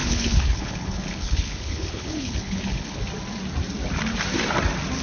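Water splashing and trickling as an Asian elephant throws water over his back with his trunk, with a burst of splashing at the start and another near the end.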